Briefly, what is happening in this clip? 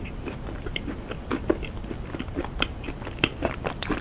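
Close-miked eating: biting and chewing a dense piece of brownie, with many small sharp crunchy clicks.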